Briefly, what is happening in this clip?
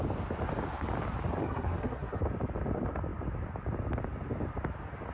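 Gusty wind buffeting the microphone, the loudest sound throughout.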